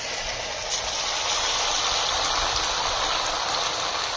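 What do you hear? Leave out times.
Semolina and flattened-rice fritters deep-frying in hot vegetable oil in a wok: a loud, steady sizzle of bubbling oil.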